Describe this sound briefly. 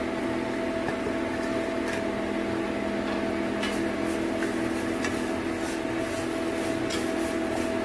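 Steady mechanical hum from a running kitchen appliance or fan, with a few faint ticks and rustles as a hand tosses grated plantain in a nonstick pan.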